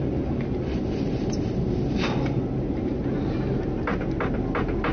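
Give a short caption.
Clicks from a hand caulking gun being handled and worked.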